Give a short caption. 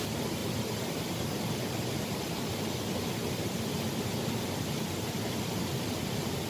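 Small rocky stream flowing, a steady rushing of water.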